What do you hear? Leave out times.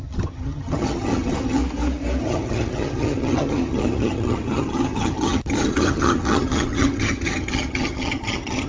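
Cammed GMC Sierra V8 with a BTR stage 4 cam idling through a Corsa Extreme equal-length exhaust with no resonators.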